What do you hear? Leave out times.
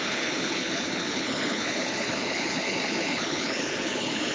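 Oxy-acetylene torch flame burning with a loud, steady hiss while it heats a copper refrigerant line joint at a heat pump's service valve for brazing. The hiss briefly swoops in tone a few times as the flame is moved around the joint.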